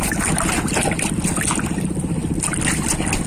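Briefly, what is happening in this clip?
Small waves in shallow water lapping and splashing against floating balloons, with irregular sharp splashes over a steady fluttering low rumble.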